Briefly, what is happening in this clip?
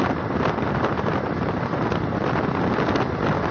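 Passenger train running at speed, heard from an open coach window: a steady rush of wind buffeting the microphone over the rumble of the coach running on the track.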